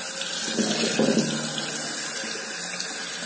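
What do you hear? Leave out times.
Tap water running into a sink while a turtle is rinsed by hand, with small splashes and knocks of the shell.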